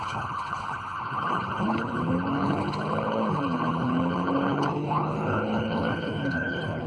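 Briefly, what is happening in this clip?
Police car siren heard from inside the cruiser on the move.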